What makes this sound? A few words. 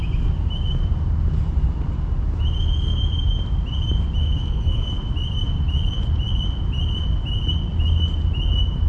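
animal call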